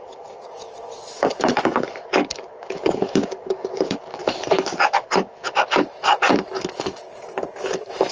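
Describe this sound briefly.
Irregular light clicks, knocks and scrapes of handling.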